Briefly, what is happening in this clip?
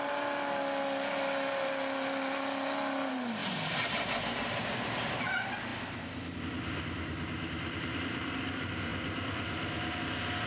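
Diesel pickup trucks pulling a weight-transfer sled at full throttle, in two separate pulls.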